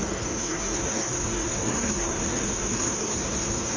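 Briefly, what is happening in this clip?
Tent peg being hammered into the ground.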